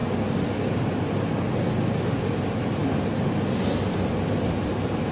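Steady background hiss of room noise, even throughout, with no distinct events.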